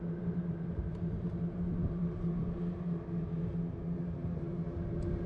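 A steady engine hum, a constant low drone with no change in pitch.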